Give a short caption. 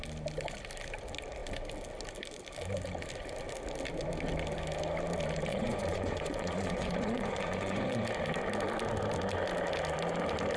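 Muffled underwater sound picked up through a GoPro's waterproof housing just below the surface: a steady wash of water noise that slowly grows louder, scattered faint clicks, and a low, wavering hum underneath.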